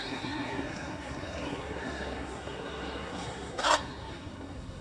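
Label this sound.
macaw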